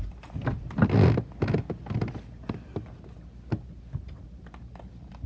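Bedding rustling and a few soft thumps as a person sits up from under a heavy comforter, loudest about a second in. Then a few light, separate taps and clicks.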